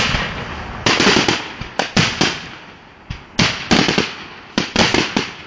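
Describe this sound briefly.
Aerial firework shells bursting with loud sharp bangs.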